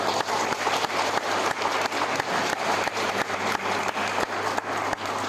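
Group of people clapping, starting suddenly and dying down near the end.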